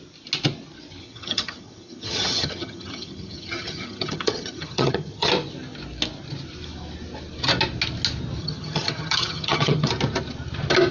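Clicks, knocks and clatter of a Sharp CRT television's main board being worked loose and slid out of its cabinet by hand, with a short scrape about two seconds in and a quicker run of knocks near the end.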